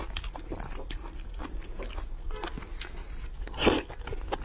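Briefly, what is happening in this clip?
Close-miked eating sounds of a person chewing braised pork and fried rice: irregular wet biting, chewing and mouth clicks.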